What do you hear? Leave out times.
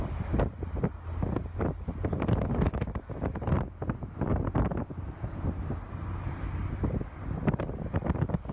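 Road noise of a moving car heard from inside it: tyre and engine hum underneath, with frequent gusts of wind buffeting the microphone.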